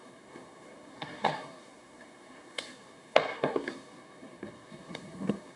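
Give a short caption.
Plastic microwave-cooker lid being set down on a glass bowl and worked into place: a series of light knocks and clatters.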